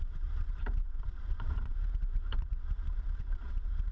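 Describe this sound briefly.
Sportfishing boat under way, its engines running steadily with a heavy low rumble and water rushing past the hull.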